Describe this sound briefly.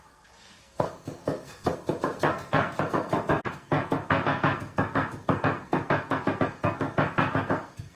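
Repeated chopping with a blade on a wooden block, in long runs of quick strokes with short pauses between the runs.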